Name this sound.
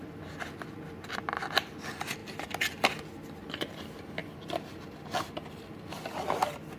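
plastic wrapping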